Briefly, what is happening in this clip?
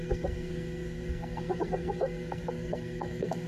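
Chicken clucking quietly in short, scattered clucks over a faint steady hum.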